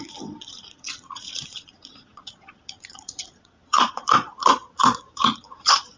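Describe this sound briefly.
Close-miked chewing and wet mouth sounds of someone eating a rice and egg curry meal.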